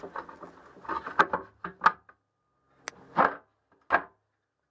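Cover boards being slid into the slots of an outboard well around the motor's shaft: a run of scraping and small knocks, then two louder knocks about three and a half and four seconds in.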